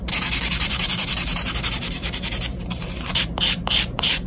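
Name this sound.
nail file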